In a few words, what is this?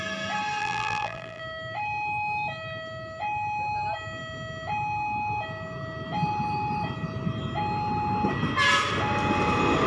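passenger train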